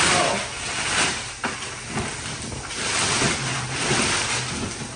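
Clear plastic packaging bag rustling and crinkling as it is handled and pulled, in uneven swells, with one sharp click about one and a half seconds in.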